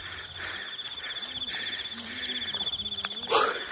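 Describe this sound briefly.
An insect trilling steadily in one high, finely pulsing tone.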